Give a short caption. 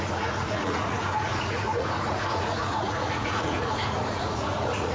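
Aquarium filter return churning and bubbling at the water surface, with fine crackling of bubbles over a steady low hum from the pump.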